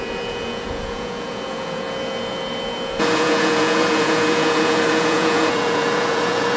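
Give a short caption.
DeWalt two-speed thickness planer running as boards are fed through it: a loud, steady machine whine with a few constant tones.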